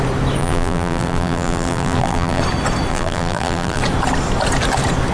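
Dogs lapping water from a bowl: a run of quick wet clicks, about three a second, in the second half, over a steady low hum.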